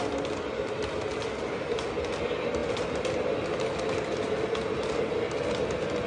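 O-gauge model passenger cars rolling past on metal track: a steady rumble of metal wheels on the rails with scattered sharp clicks as the wheels cross rail joints.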